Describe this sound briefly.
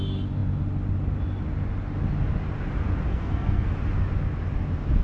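Road traffic: motor vehicles driving past with engine hum and swells of road noise as they go by, broken off abruptly a few times.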